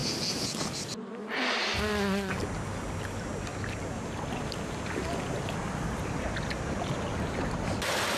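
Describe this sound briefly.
Insects buzzing over a steady outdoor hiss.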